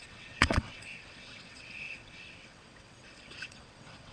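Two quick, loud knocks on a plastic kayak about half a second in, over a steady faint hiss of water.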